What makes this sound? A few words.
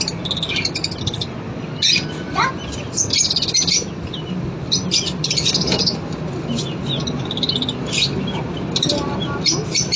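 lovebird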